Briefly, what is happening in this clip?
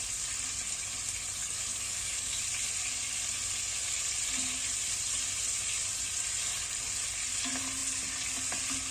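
Chicken pieces sizzling steadily as they brown in butter and oil in an enamelled cast-iron pot. A wooden spoon stirs them, knocking against the pot a few times.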